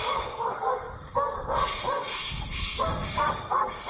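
An animal calling over and over in quick, short yelps, several a second, each rising then falling in pitch.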